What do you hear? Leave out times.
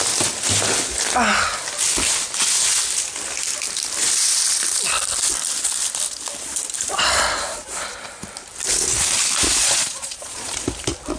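A man groaning and breathing hard in pain after a fall, with rustling and scraping as he moves among debris and a fallen door.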